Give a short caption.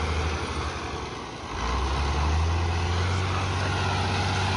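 Ford TW-20 tractor's six-cylinder diesel engine running steadily under load while pulling a five-shank subsoiler through hard ground.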